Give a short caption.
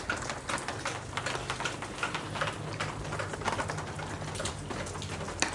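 Spoon and fork clinking and scraping on a plate while eating, with rain falling and a low steady hum underneath.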